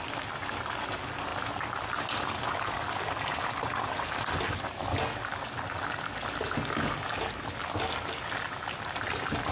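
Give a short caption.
Pot of meat bubbling on the stove while meat is stirred in with a wooden spoon, with scattered knocks of the spoon against the pot.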